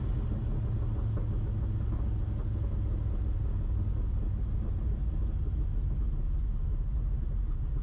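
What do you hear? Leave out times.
A 1973 Ford F350 pickup on the move, heard from inside the cab: a steady low engine and exhaust drone with road noise.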